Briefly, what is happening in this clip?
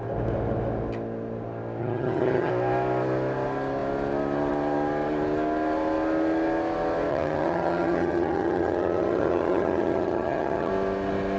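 Hyundai Genesis Coupe race car engine heard from inside the stripped cockpit, revs climbing steadily under acceleration.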